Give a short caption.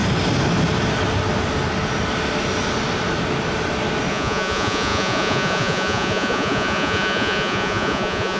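Airbus A320's twin IAE V2500 turbofans at takeoff power through the takeoff roll, rotation and climb-out.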